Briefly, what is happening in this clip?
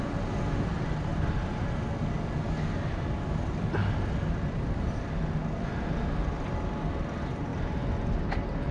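Steady low rumble of wind and road noise on a helmet-mounted action camera's microphone while riding a bicycle on city streets.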